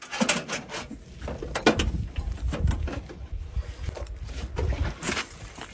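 Irregular clicks and knocks from a portable diesel air heater's housing and fittings as it is handled and picked up, with a low rumble through the middle.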